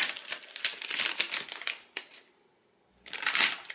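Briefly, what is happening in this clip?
Brown paper bag crinkling and rustling in the hands as it is opened to unwrap a bath bomb. The sound comes in bursts.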